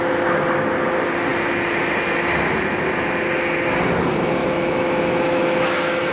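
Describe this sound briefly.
Hydraulic static pile driver running during a crane slewing test: a steady machine hum with a constant two-tone whine, typical of its hydraulic pump and drive.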